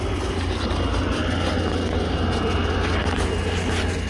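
Subaru WRX STI's turbocharged flat-four engine idling with the air conditioning running: a steady low rumble, with a few faint clicks over it.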